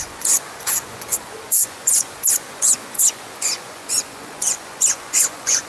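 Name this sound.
rabbit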